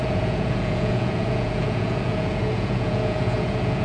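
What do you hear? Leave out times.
Challenger tractor's AGCO Power 6-litre diesel engine running steadily under heavy load at about 2000 rpm, heard from inside the cab, as it pulls a soil finisher up a hill.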